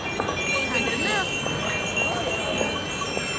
man selling bells, Istanbul
street salesman selling bells on a pedestrian street